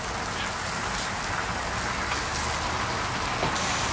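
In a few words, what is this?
sizzling meat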